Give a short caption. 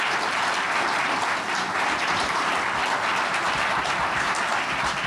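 Audience applauding, a steady patter of many hands clapping.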